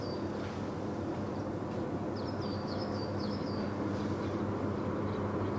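Diesel train engine running with a steady low hum that grows slightly louder. Over it, a short high chirping phrase repeats about every three seconds, and there is a single click right at the start.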